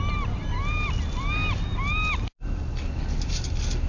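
A bird calling five times, about two a second, each call a rising-and-falling note. After a brief break near the middle come light clicks and rattles of finds moving in a metal sand scoop.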